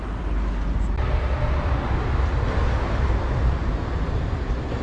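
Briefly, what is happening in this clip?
Outdoor road traffic noise with a low rumble of wind on the microphone.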